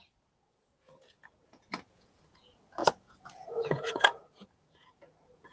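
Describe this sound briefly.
Containers being handled.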